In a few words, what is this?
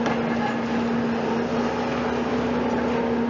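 excavator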